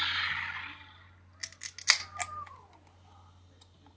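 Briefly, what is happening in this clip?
Aluminium can of nitro cold brew oat milk latte cracked open.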